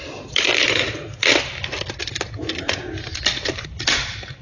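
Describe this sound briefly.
Hard plastic knocks.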